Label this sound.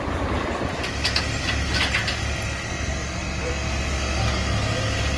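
construction machinery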